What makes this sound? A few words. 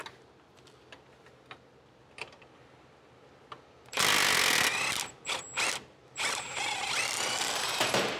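cordless power tool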